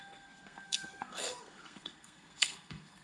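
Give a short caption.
Close-miked eating sounds: wet lip smacks, chewing and sucking as chicken is gnawed off the bone and eaten from the fingers.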